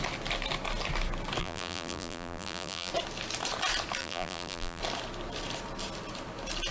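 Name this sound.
card pack wrapper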